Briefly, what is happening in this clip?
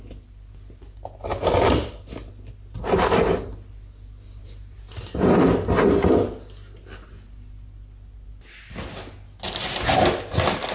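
Glass food containers being handled and fitted with clip-on plastic lids, with a plastic bag of vegetables rustling: a sharp knock, a few small clicks.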